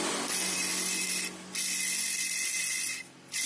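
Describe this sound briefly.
Worn ball bearing on a Yamaha Mio Soul scooter crankshaft spun by hand, a rough grinding rattle in about four spins with short breaks between them. The bearing is badly worn, the sign of the engine having run out of oil.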